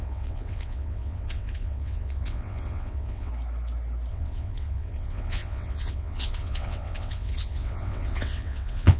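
Small crinkles, tearing and clicks of plastic wrapping being picked off a new Sharpie oil-based paint marker, with a sharp click about eight and a half seconds in. A steady low hum runs underneath.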